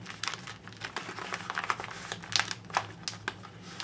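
Magazine-page paper rustling and crinkling in quick, irregular crackles as it is refolded and pressed flat by hand.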